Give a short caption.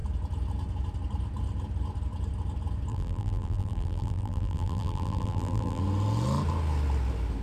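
The engine of a single-turbo, LS-swapped Chevrolet Silverado is revved in place a few times.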